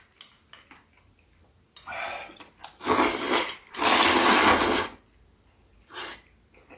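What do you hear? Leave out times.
Kalguksu noodles slurped loudly from chopsticks.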